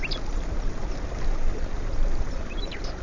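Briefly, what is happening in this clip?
Small birds chirping in short, quick trills over a steady wash of running water.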